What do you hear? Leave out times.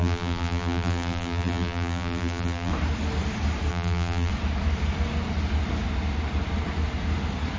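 Diesel engines of hydraulic excavators running steadily at work, a low drone with a couple of faint knocks.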